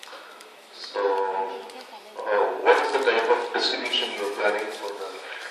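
Indistinct talking that the transcript does not catch, in a short stretch about half a second in and then a longer, louder stretch of about three seconds.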